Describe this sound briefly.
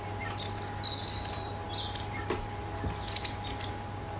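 European starlings calling: a string of short whistles, downward-sliding notes and clicks.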